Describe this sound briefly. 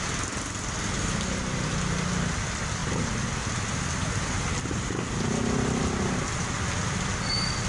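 Heavy rain pouring onto a wet road as cars and motorcycles pass, engines running and tyres hissing through standing water.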